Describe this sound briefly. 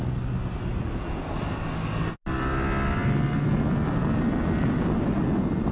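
Yamaha YZF-R7's parallel-twin engine heard from on board at speed, its revs rising and falling as it is ridden hard.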